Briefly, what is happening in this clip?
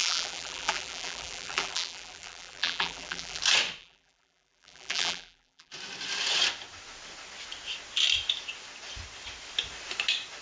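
A stock disc car horn and its metal bracket being unbolted and lifted out from behind the grille by hand.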